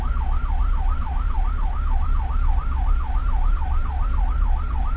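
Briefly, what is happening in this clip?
Emergency vehicle siren in a fast yelp.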